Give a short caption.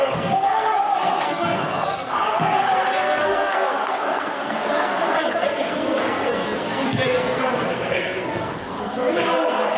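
Live futsal game sound in a large, echoing sports hall: the ball kicked and bouncing on the wooden court, with players' shouted calls throughout.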